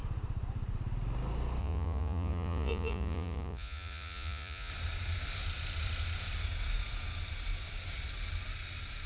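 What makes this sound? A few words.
motorcycle engine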